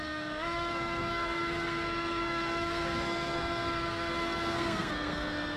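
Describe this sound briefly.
Electric outrunner motor and 8x6 propeller of a Bixler 1.1 foam RC plane running in flight, heard from the onboard camera with wind rushing past.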